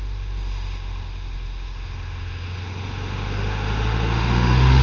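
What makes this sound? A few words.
diesel truck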